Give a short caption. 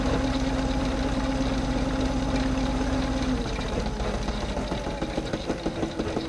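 Miele Softtronic toy washing machine's replacement motor and drum running fast with a steady hum.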